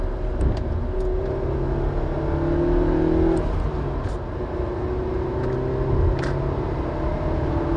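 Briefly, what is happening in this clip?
A car being driven on wet roads: a steady low road rumble under the engine's hum, which rises and falls in pitch as the car speeds up and slows. A few short knocks and a brief whoosh sound over it.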